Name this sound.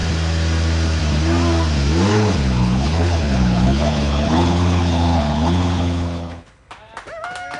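rally car engine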